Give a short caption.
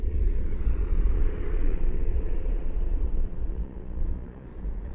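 Road traffic on the street below, heard through an open window.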